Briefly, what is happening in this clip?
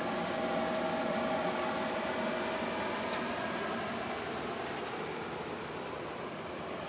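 Virginia Railway Express commuter train's stainless-steel bi-level cars rolling past: a steady rumble and rattle of wheels on rail, with a few thin whining tones from the wheels.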